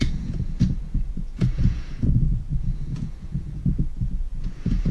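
Close handling noise of a lock cylinder and its pinned brass plug being turned in the fingers over a rubber pinning mat: irregular low thumps and rumbling, with a few sharp metal clicks.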